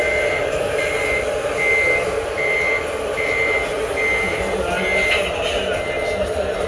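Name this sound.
reversing beeper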